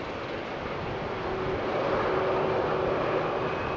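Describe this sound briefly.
Airbus A340-300's four CFM56 turbofan engines at taxi power: a steady jet rumble with a faint high whine.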